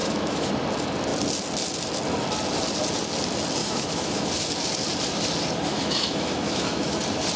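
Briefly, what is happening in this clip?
KiHa 110 series diesel railcar running at speed, heard from inside the cabin: a steady rumble of engine and wheels on the rails.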